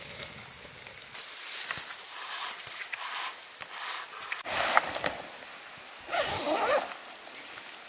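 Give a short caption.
Wood campfire crackling and popping, with sausages sizzling on the grill over the coals. Indistinct voices come and go several times.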